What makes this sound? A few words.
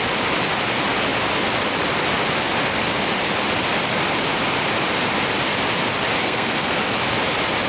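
river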